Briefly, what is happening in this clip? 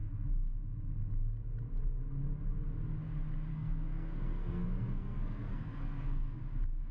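Mercedes-AMG A45's turbocharged four-cylinder engine pulling hard, its pitch climbing and dropping back several times.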